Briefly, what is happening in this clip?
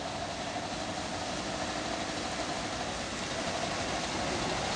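Vehicles wading through deep street floodwater in a downpour: a dense, steady rush of splashing water and rain, with engine hum underneath.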